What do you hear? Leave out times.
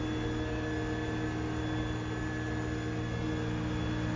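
Front-end loader's engine running steadily as the machine drives along, heard from inside its cab: a constant drone with several steady tones over it.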